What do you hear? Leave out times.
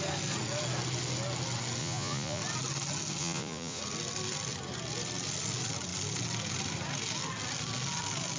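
Demolition derby car engines running and revving.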